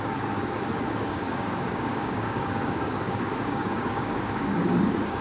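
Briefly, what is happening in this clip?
Steady background hum over a noise haze.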